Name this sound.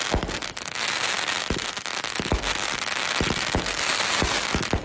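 firework cake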